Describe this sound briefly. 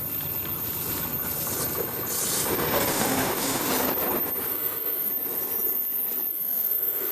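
An Amtrak passenger train, a P42DC diesel locomotive hauling Amtrak California bilevel cars, passing close by at speed.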